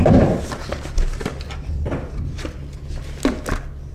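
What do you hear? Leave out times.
Trading card boxes and pack wrappers being handled and opened.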